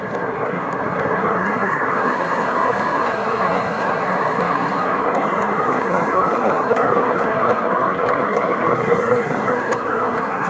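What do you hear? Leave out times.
O-gauge model diesel locomotive's sound-system horn blowing for a grade crossing: a long blast, a short one.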